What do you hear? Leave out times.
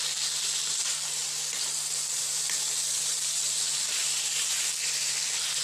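Pork, broccoli and carrot sizzling in a hot pan while a wooden spatula stirs them, with a few sharp clicks as the spatula knocks the pan. A steady low hum runs underneath.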